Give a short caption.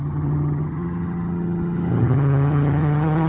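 Opel Astra J GTC's 1.4 turbo four-cylinder through an aftermarket sport exhaust (76 mm downpipe, 200-cell cat, 70 mm system), heard at the tail of the car under way. Revs climb, dip.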